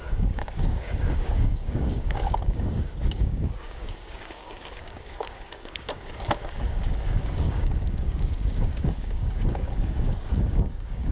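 Wind buffeting the microphone of an action camera riding on a cyclocross bike, mixed with the rumble of the tyres over a rough dirt track and scattered clicks. The noise eases for a few seconds about halfway through and then picks up again.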